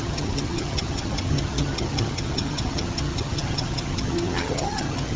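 A vintage Omega pocket watch ticking steadily and faintly, about five ticks a second, while it is held in the hands, with light handling noise underneath.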